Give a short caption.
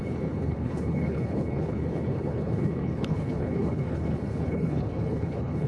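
Steady cabin noise of a Bombardier CRJ700 descending on approach: the drone of its two rear-mounted GE CF34 turbofans and the rush of air past the fuselage.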